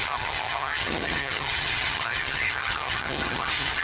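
Steady low hum of an Airbus A340-300 flight deck while engine one is being started, with a faint voice speaking twice over it.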